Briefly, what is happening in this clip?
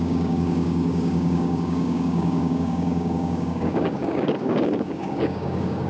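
Charter fishing boat's engine running steadily as the boat moves, with the propeller wake churning.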